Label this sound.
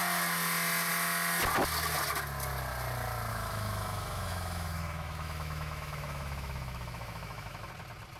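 car engine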